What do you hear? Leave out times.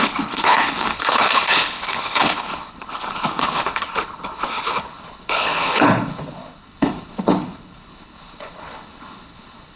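Clear plastic blister packaging being handled and torn open by hand.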